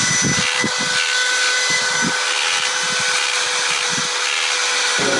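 Power engraving tool running steadily against a granite slab as characters are cut into the stone: a continuous hissing, grinding noise with a few steady whining tones, and a low hum that stops near the end.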